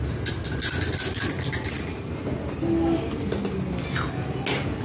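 Crunching as crisp fried rose cookies are bitten and chewed, a quick run of crackly clicks, then quieter. A single sharp click near the end is the loudest sound.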